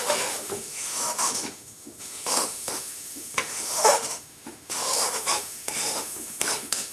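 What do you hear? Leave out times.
A metal spoon stirring and scraping a thick grated-coconut burfi mixture around a metal kadai over the heat, with a soft sizzle underneath.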